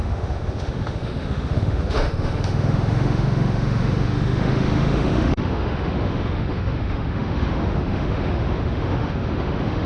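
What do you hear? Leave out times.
Wind rushing over the microphone of a camera on a moving vehicle, with a low engine drone underneath that swells and eases as the vehicle travels along a road.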